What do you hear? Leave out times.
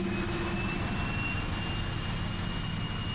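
SM42 diesel-electric locomotive working under power as it pulls the train away.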